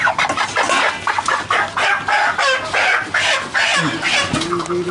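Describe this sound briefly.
A flock of six-week-old Ross 308 broiler chickens clucking, with many short calls overlapping throughout.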